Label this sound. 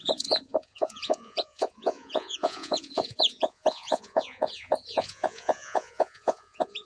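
hen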